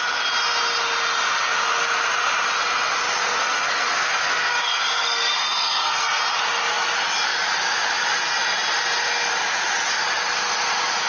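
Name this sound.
router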